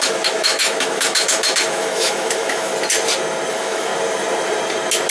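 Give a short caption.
Hand hammer striking a red-hot forged steel chest handle on an anvil, in runs of sharp blows.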